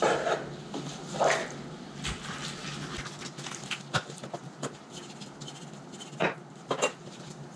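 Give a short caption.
Chef's knife trimming fat from raw boneless skinless chicken thighs on a white plastic cutting board: irregular sharp knocks of the blade on the board.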